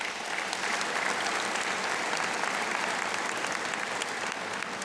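A large audience clapping in a big hall. The applause builds over the first second or two and begins to die down near the end.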